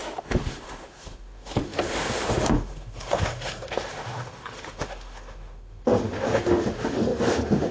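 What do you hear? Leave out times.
A cardboard shipping case being opened by hand and its sealed card boxes taken out: irregular knocks and thumps of cardboard, with rustling and a few longer scrapes.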